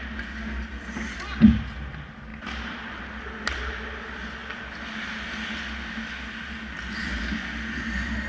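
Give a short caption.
Ice hockey play.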